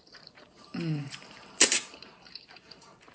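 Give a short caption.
Close-miked eating of noodles with chopsticks: soft chewing and slurping mouth sounds, with two sharp clicks.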